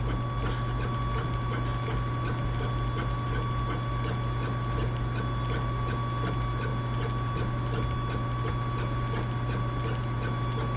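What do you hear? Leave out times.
Cuia-engraving machine running steadily through an engraving job on a chimarrão gourd: fast, even mechanical ticking over a steady low hum and a thin steady tone.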